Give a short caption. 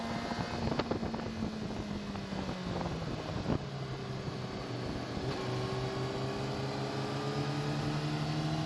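Sport motorcycle's engine heard from onboard at track speed.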